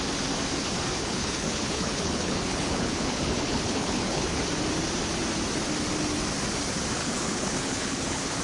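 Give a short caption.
Creek in high water pouring over a boulder cascade: a loud, steady rush of whitewater.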